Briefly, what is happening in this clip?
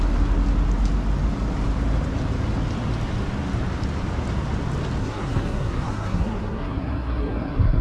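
Heavy rain pouring steadily, with wind gusts buffeting the microphone in a low, uneven rumble.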